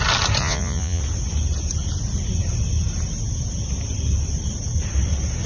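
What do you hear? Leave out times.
Outdoor ambience: a steady high-pitched insect drone over a low rumble.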